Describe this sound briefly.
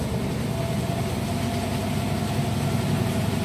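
Toshiba AW-J800A-PH 7 kg top-loading fully automatic washing machine spinning fast: a steady mechanical hum with a few held tones.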